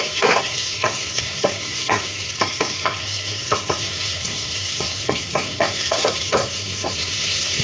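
Onions, tomato and green chillies sizzling as they fry in a frying pan, stirred with a wooden spatula that knocks and scrapes irregularly against the pan, several knocks a second over a steady hiss.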